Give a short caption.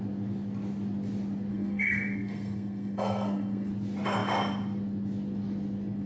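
A household pet's short high calls over a steady low hum.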